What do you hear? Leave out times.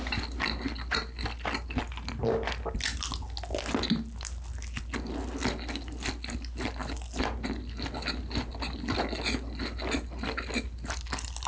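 Close-miked chewing of a mouthful of jalapeño sausage bread.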